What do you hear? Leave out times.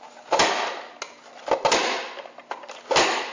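A plastic push-through vegetable chopper pressed down again and again, its grid of blades cutting carrots into batons.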